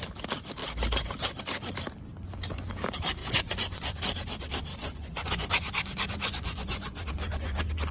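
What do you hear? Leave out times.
A Silky folding pruning saw cutting through a wooden tree stump.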